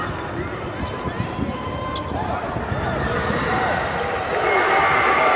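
Basketball being dribbled on a hardwood gym floor, its bounces mixed with the voices of players and spectators around the court.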